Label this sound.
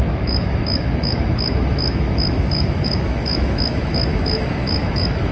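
cricket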